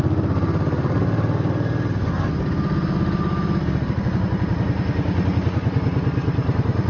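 Suzuki Boulevard cruiser motorcycle's engine running with a steady, low, even beat.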